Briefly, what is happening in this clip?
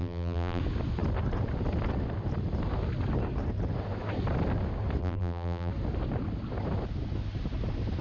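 Motorboat with twin outboard motors running fast over choppy open sea: a loud low rumble with heavy wind buffeting the microphone.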